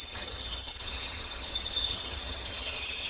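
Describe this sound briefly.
Small birds chirping and trilling in quick, repeated phrases, loud and busy throughout.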